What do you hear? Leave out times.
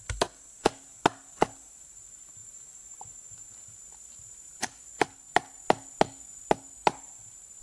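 A heavy knife chopping raw chicken on a round wooden chopping block.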